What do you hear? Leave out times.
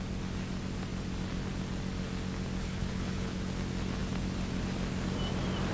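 A steady low hum with hiss.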